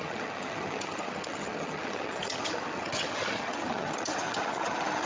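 Brake pad being pressed into the metal clips of a caliper mounting bracket: a few light, sharp metallic clicks and scrapes, mostly in the second half.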